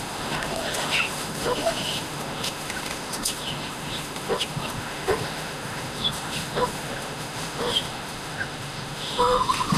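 Chickens clucking faintly, with scattered short high chirps and a louder hen call near the end. A single sharp click about three and a half seconds in.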